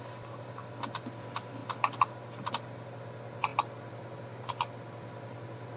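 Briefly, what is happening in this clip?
Sparse, quiet clicks from working a computer, about a dozen, many in quick pairs.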